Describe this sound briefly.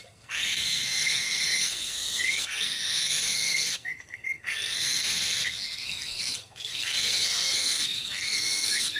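Young falcon calling over and over in long harsh screeches, with short rising chirps scattered between them, typical of a hungry bird begging at feeding time.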